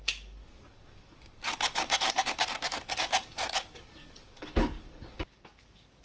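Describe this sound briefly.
Flour being sifted by shaking a metal mesh hand sieve.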